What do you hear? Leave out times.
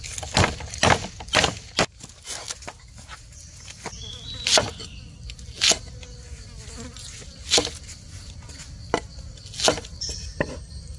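A knife chopping on a cutting board.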